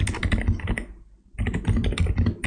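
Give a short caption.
Typing sound test on a stock Skyloong GK87 Pro mechanical keyboard with Skyloong Glacier Silent linear switches on a polycarbonate plate.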